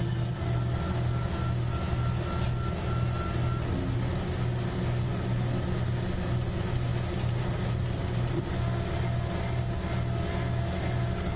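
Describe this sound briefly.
Benchtop mill-drill converted to CNC running.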